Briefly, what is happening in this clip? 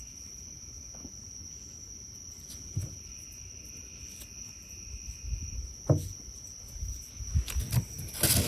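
A small metal part of a diesel brake vacuum pump rubbed by hand back and forth on 600-grit sandpaper over a flat surface, lapping it flat.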